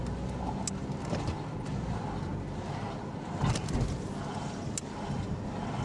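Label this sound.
car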